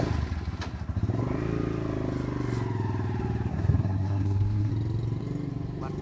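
An engine running close by at a steady pitch, which rises about a second in and then holds. There is a single click just under a second in.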